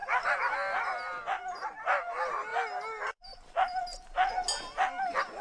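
A chorus of sled dogs barking, yipping and howling over one another, the excited din of a kennel yard as a dog is hitched to the gangline for a run. In the second half, sharp repeated barks stand out over the howling.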